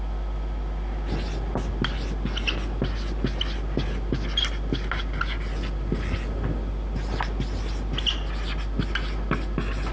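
Marker pen writing on a whiteboard: a run of quick, irregular taps and short squeaks as letters are written, starting about one and a half seconds in, over a steady low hum.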